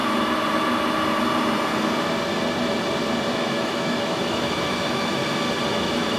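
HP ProLiant DL380 G4 server running: its cooling fans give a steady rush of air with several steady high whining tones over it.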